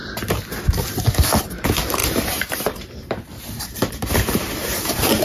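Cardboard shipping box being opened and handled: irregular light taps, scrapes and rustles of cardboard and packing, with one louder knock near the end.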